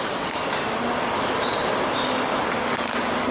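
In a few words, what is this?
footsteps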